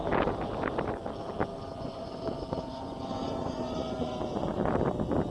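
Two-cylinder petrol engine of a radio-controlled P-51 Mustang scale model droning in flight overhead, its pitch sinking slightly as it passes. Gusts of wind buffet the microphone at the start and again near the end.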